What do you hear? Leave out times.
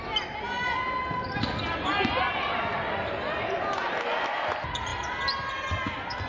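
Live game sound in a basketball arena: a basketball being dribbled on the hardwood court, with short sharp bounces, under players', coaches' and spectators' voices calling out, echoing in the large gym.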